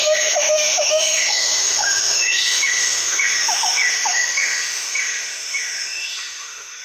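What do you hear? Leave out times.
Jungle ambience of birds and insects.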